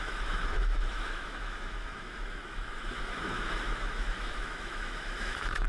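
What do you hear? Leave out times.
Whitewater rapid rushing and crashing around a kayak running through it, heard from a camera on the boat, with a heavy low rumble of water and wind buffeting the microphone.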